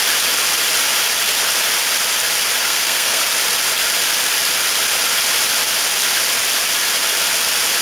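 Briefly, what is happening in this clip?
Heavy rain falling steadily, a dense even hiss with no separate drops or other events standing out.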